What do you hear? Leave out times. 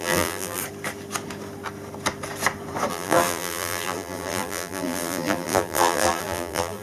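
A plastic card scraping and prying along the seam of a laptop's plastic bottom cover, with scattered sharp clicks as the cover's latches work loose.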